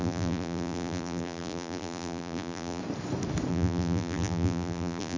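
Small campfire of freshly lit kindling sticks burning under cook pots. There is a steady hiss of flame with many scattered sharp crackles and pops.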